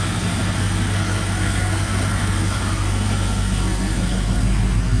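1996 Chevrolet Impala SS's 5.7-litre LT1 V8 idling steadily with the air conditioning switched on, a low hum with a broad steady hiss over it.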